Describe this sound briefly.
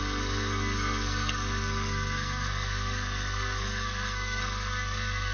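Small wood lathe running at speed, a steady motor hum and hiss, with a paper towel held against the spinning wooden pen blank.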